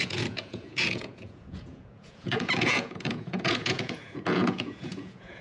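Plastic jointed flex-mount arms being bent and handled, their segments clicking and rattling in several short bursts of clatter.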